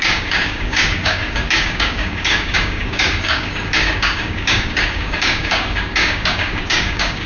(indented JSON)
{
  "title": "enscherange, rackesmillen, tooth belt drive",
  "date": "2011-09-23 19:09:00",
  "description": "Inside the historical mill, in a room at the ground floor directly behind the mills running water wheel. The sound of the tooth bell drive running with a constructed imbalance here.\nEnscherange, Rackesmillen, Zahnradantrieb\nIn der historischen Mühle in einem Raum im Erdgeschß direkt hinter dem laufenden Mühlenwasserrad. Der Klang eines konstruktionsweise unbalancierten Zahnriemenantriebs.\nÀ l’intérieur du moulin historique, dans une salle au rez-de-chaussée, directement derrière la roue à aubes du moulin Le son de la courroie qui tourne avec un déséquilibre voulu pour faire fonctionner le mécanisme au premier étage. À l’étage sous le toit du vieux moulin. Le bruit extérieur du moulin à farine.\nÀ l’étage sous le toit du vieux moulin. Le bruit du mécanisme intérieur du moulin à farine.",
  "latitude": "50.00",
  "longitude": "5.99",
  "altitude": "312",
  "timezone": "Europe/Luxembourg"
}